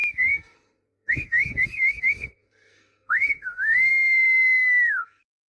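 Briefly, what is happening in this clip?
A person whistling a training phrase for parrots to copy.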